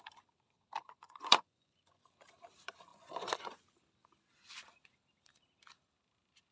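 Hard plastic toy cars clicking and knocking against each other and the plastic basin as they are handled, with one sharp knock about one and a half seconds in, and brief rustling scrapes a little later.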